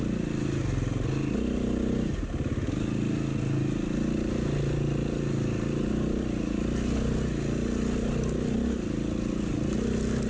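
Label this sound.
motorcycle engine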